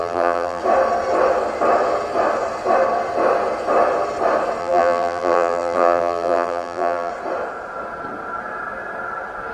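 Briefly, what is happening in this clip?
Steam-engine exhaust chuffs from a model's Quantum Titan sound decoder, played through small onboard speakers.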